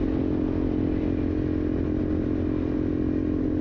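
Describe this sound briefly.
Yamaha TW200's single-cylinder four-stroke engine running at a steady speed as the motorcycle is ridden.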